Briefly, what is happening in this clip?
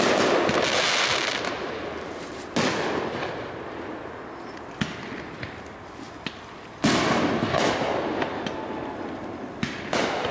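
Fireworks display.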